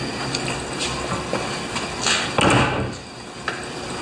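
Painted cabinet door swung shut: a brief swish, then a single knock about two and a half seconds in, with faint small clicks of handling around it.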